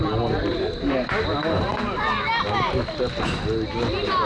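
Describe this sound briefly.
Distant voices of players and spectators talking and calling across a baseball field, with a few sharp knocks or claps.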